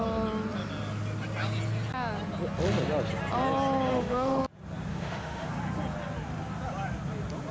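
Car engines idling with indistinct voices talking over them. The sound drops out abruptly about four and a half seconds in, then engine hum and voices carry on a little quieter.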